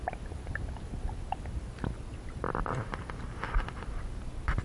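Scattered clicks, crackles and knocks of water and handling on an action camera's waterproof housing as it is held underwater and brought up out of the water. There are two crackly bursts in the middle and a louder knock near the end.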